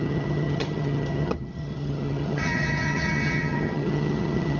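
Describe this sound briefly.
Steady drone of industrial machinery, with a constant high-pitched whine over a low hum.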